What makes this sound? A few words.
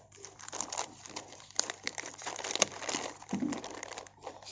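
plastic bag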